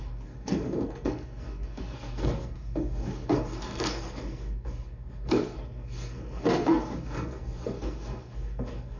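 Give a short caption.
A long cardboard shipping box being opened by hand with scissors: cardboard scraping and rustling, with about four sharp knocks as the box is handled against the table.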